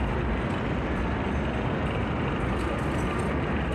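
Steady low rumbling background noise of a large indoor hall, with no single clear source standing out.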